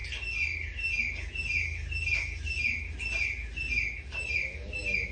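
A bird chirping over and over, about three short, slightly falling chirps a second, the series stopping near the end.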